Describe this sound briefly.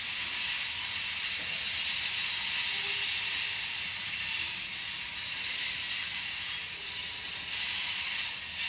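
Freight train of tank cars and a covered hopper rolling past, steel wheels running on the rails. A high-pitched screech and hiss from the wheels swells and fades several times.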